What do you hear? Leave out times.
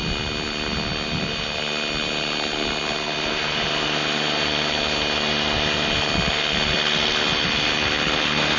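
FLY WING FW450 V2 electric RC helicopter in flight, its motor and rotor blades giving a steady whine of several tones that rises and falls in pitch now and then as it manoeuvres.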